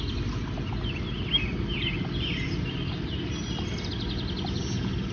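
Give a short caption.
Outdoor ambience: birds chirping again and again over a steady low rumble.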